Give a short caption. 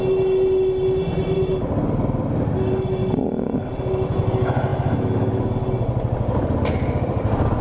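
Motorcycle engine running underneath as the bike rides along.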